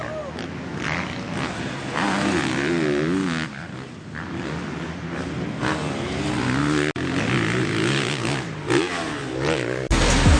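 Motocross bike engines revving hard on the track, the pitch rising and falling again and again as the riders work the throttle and shift through the gears. Near the end it changes abruptly to a louder, different sound.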